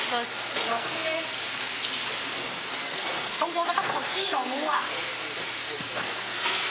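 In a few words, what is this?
workshop ambience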